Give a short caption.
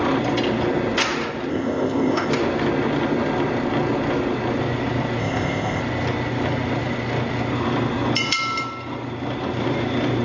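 Benchtop drill press running steadily while countersinking drilled holes in a metal Picatinny-rail scope riser, with a few sharp clicks.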